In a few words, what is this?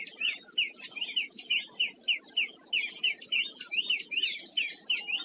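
chirping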